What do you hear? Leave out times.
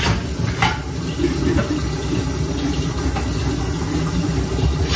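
Kitchen faucet running steadily into a steel sink.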